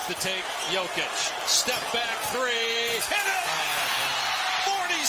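Basketball being dribbled on a hardwood court, with a TV commentator's voice and steady arena crowd noise from the game broadcast.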